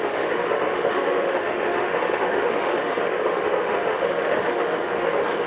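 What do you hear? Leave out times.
Steady, unchanging machine-like background hum and hiss.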